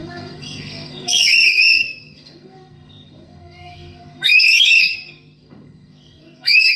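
Black-capped lory calling: three loud, harsh calls, the first a double call about a second in, the next about four seconds in, and a shorter one near the end.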